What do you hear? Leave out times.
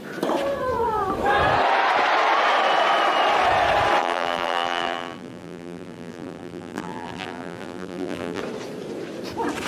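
Tennis rally: the ball cracks off racquets a few times, each hit with a player's grunt.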